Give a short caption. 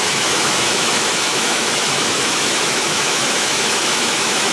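Steady, loud cabin noise of a 1960s four-seat light airplane in flight, with engine and airflow blended into an even rushing hiss, while descending to land.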